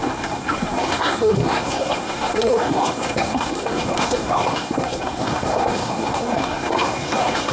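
Footsteps knocking irregularly on the wooden plank floor of a rope suspension walkway as people cross in single file, with other people's voices in the background.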